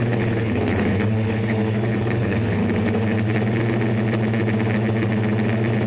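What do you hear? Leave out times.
Hexacopter's six 750Kv brushless motors spinning 10x5 APC propellers in flight, heard from the onboard camera: a loud, steady, many-toned drone whose pitch wavers slightly with throttle changes.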